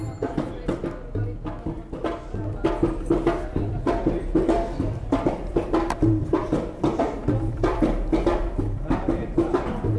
Krishna walk
two krishna guys are walking on the street make sound of drum and bell
21 May 2011, ~14:00